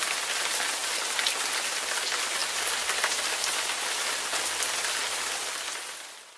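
A downpour of rain: a steady hiss of falling drops that fades away near the end.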